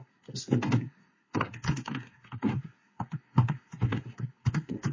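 Typing on a computer keyboard: a run of about twenty separate keystrokes at an uneven pace, with short pauses between groups of keys.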